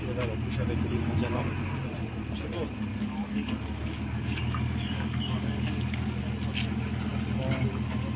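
Fire truck engine idling steadily, with indistinct voices in the background.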